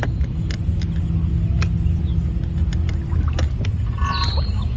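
Electric trolling motor humming steadily at a low pitch, cutting off about three and a half seconds in, over a steady low rumble.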